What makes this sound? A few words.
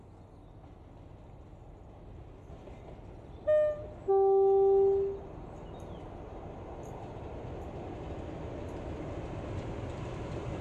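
diesel locomotive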